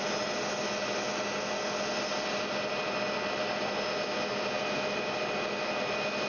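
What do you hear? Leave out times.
Steady engine and airframe noise inside a small aircraft's cabin in flight: a constant loud drone with several high, unchanging whine tones.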